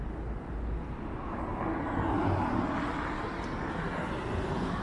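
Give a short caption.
Street traffic.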